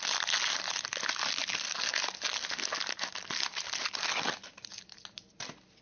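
Foil wrapper of a trading-card pack crinkling and crackling as hands work it open. The crinkling stops a little over halfway through, leaving a few light clicks of handling.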